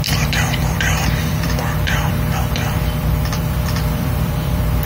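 A man whispering softly under his breath, a few faint hissy sounds, over a steady low hum.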